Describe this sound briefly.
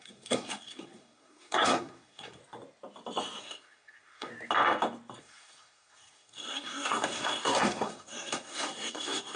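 Irregular metal clattering and knocking, with stretches of scraping, as metal parts are handled and worked; the loudest are a few sharp single hits.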